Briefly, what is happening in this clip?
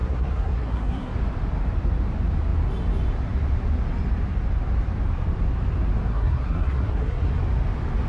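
Steady road traffic noise of cars running along a busy city avenue.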